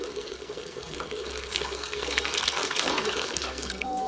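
Fresh milk pouring in a steady stream from a spout into a steel basin, splashing and frothing.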